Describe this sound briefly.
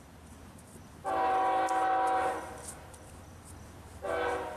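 BNSF freight locomotive air horn sounding the grade-crossing signal as the train approaches: two long blasts, a short one.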